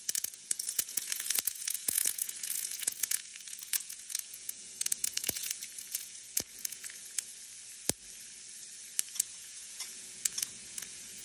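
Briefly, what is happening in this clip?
Mustard seeds popping and crackling in hot oil as a tempering fries in a small pan, over a steady sizzle.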